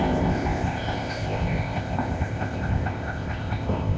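Freight cars rolling over a railroad overpass: a steady rumble of wheels on rail, with a sharp click at the start and fainter clicks as wheels pass over the rail joints, easing slightly near the end.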